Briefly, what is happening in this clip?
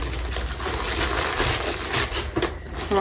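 Rustling and crinkling as a new black fabric bag and a small pouch are handled and opened.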